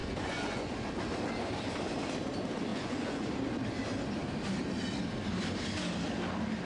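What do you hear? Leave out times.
Double-stack intermodal container well cars of a freight train rolling past close by: a loud, steady rumble of steel wheels on rail with clickety-clack over the joints and intermittent high-pitched squeaks.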